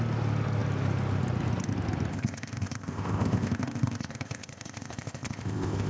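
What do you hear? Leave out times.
Motorcycle engine running as it rides through traffic, its note rising and falling several times with the throttle, over steady wind and road noise.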